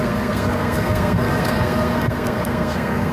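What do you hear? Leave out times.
Cabin noise of a Boeing 737 MAX on the ground just after landing: the engines and rolling airframe make a steady low rumble with a faint steady hum.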